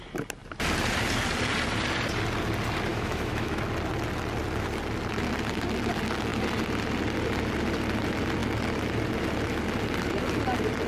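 Wind rushing over the microphone in a light drizzle: a steady noise that starts abruptly about half a second in and holds evenly.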